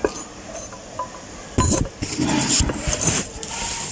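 Small hard objects knocked and clinking as they are handled: a sharp knock a little under two seconds in, then about a second of rustling and light clinking.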